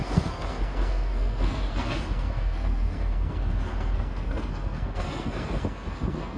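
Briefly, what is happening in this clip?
Freight train of two diesel locomotives and empty intermodal well cars rolling past, with a steady heavy rumble and a high, sustained wheel squeal that drifts slightly in pitch.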